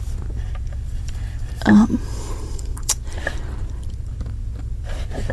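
Small clicks and taps of a one-step looper plier and wire head pins being handled, over a low steady hum; a brief voiced 'mm' about one and a half seconds in.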